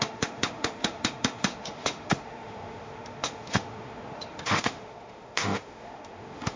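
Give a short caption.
Stick welding on a Daisung ARC200-MOS inverter welder set to 110 A.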